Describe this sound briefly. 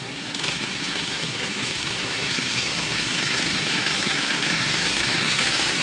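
Small engine of a 7¼ inch gauge miniature diesel-outline locomotive running steadily as it hauls its passenger train, getting louder as it comes closer.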